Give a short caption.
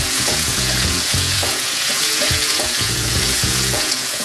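Green bell pepper and red chili strips sizzling in hot oil in a metal wok, stirred and turned with a wooden spatula that scrapes the pan. A steady frying hiss throughout, with a few sharp clicks of the spatula against the wok.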